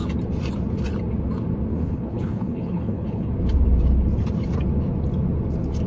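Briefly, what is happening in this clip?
Steady low rumble inside a parked car, with scattered small clicks and scrapes of someone eating a takeout meal.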